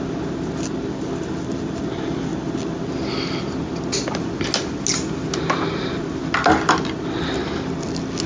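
A few short clicks and scrapes of a pick tool and rat-tail comb being worked against the scalp and handled, with faint scratching through the hair. The loudest click comes about two-thirds of the way in, with a smaller one just after. Under it runs a steady low room hum.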